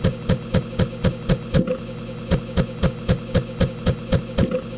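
Apple II 5.25-inch floppy drive reading a disk during a copy: steady, even clicking about four times a second as the head steps from track to track, over the drive's spinning hum.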